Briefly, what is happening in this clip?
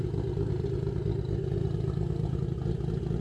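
Freshly built, single-turbo 2JZ-GTE straight-six in a Mk4 Toyota Supra, with 272 cams and a straight-piped exhaust, idling steadily just after its first start.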